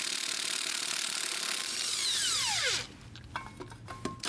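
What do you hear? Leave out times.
Impact wrench spinning trailer lug nuts off with a 19 mm socket, in three long runs, each trailing off in a falling whine as the trigger is let go. Short metal clicks fall in the gaps between runs.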